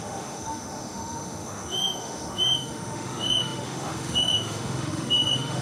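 Plaintive cuckoo (kedasih) singing: a series of short whistled notes at much the same pitch, about one every 0.8 s, starting about two seconds in.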